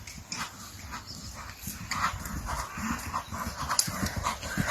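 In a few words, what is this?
horse hooves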